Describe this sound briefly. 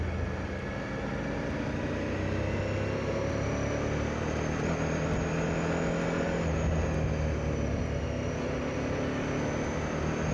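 Motorcycle engine running under way, its pitch rising and falling as the rider throttles and shifts, over steady wind and road noise.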